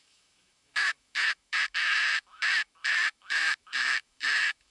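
Mallard quacking: a run of about nine loud, evenly spaced quacks over roughly four seconds, starting about a second in.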